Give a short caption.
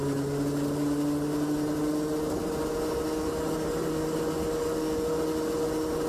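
Honda Gyro X TD01 three-wheeled scooter's 49 cc two-stroke single-cylinder engine running under way, with a deep, low note.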